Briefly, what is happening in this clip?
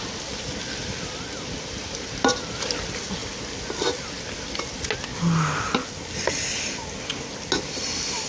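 A pot lid lifted off with a short clatter.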